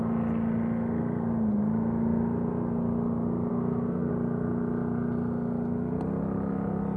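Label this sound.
engine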